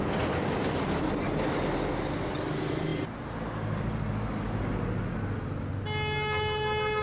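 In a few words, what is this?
car horn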